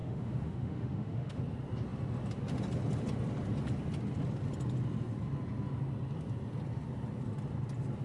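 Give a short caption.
Diesel engine of an HGV lorry running steadily as it drives slowly along a lane, heard from inside the cab as a low drone. Scattered light clicks sound over it.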